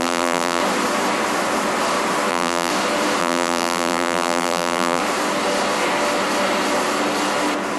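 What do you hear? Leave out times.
Loud, steady factory-floor noise from cathode ray tube production-line machinery and ventilation, with a few faint steady tones in it. The mix changes abruptly several times as the shot moves between different production halls.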